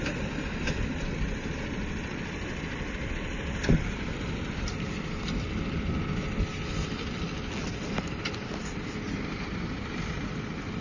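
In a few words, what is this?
tractor engine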